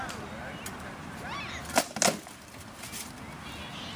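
Two sharp blows about a quarter second apart, near the middle: rattan weapon strikes landing in armoured SCA heavy-combat sparring.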